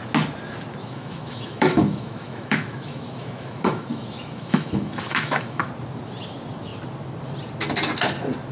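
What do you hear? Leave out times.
About a dozen sharp clicks and taps, spaced irregularly.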